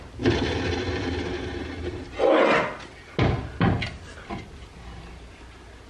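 A painted sheet-metal toy truck being handled on a tabletop: a couple of seconds of noisy rubbing, a louder scrape, then two sharp knocks as metal parts are set down.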